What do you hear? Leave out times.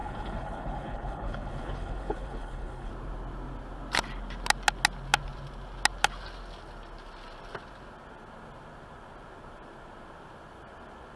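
Car driving noise heard inside the cabin: a steady low road and engine rumble.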